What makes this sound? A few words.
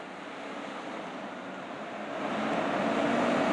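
fire engine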